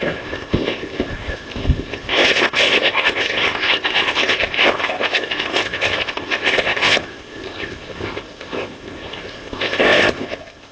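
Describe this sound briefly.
Mountain bike riding over a rough, muddy dirt trail: continuous tyre noise on dirt with the bike rattling over bumps and many small clicks and knocks.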